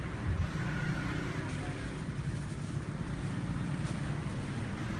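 Steady low whir of a Soundcraft PMX-806D powered mixer's cooling fans running.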